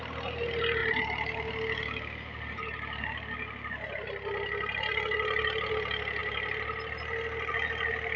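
Massey Ferguson 240 tractor's three-cylinder diesel engine running steadily under load while it pulls a ridger through the soil.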